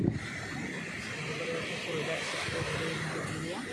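Small waves breaking and washing up a sandy beach, a steady rushing of surf. A brief low thump right at the start.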